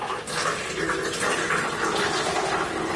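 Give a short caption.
A man urinating: a steady stream of liquid splashing.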